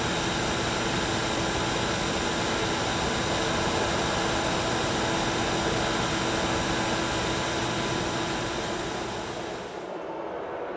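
Homemade vacuum's small motor and fan running steadily: a steady whine over a rush of air as it draws through a PVC pipe nozzle along cardboard rails. Near the end the sound drops and loses its hiss.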